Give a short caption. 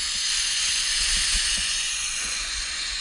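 Snowboard edges scraping and hissing over groomed snow during a continuous downhill run, with wind buffeting the camera microphone.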